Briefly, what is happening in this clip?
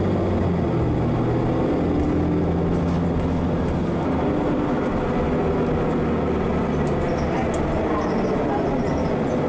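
Interior of a 2015 Nova Bus LFS city bus under way: steady engine, drivetrain and road noise, with a whine that rises and falls as the bus speeds up and slows, and a few sharp rattles and clicks from the body.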